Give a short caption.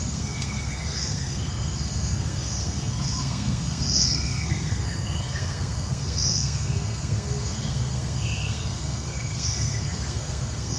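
Outdoor ambience: a steady low rumble with many short, high chirps of small birds scattered throughout.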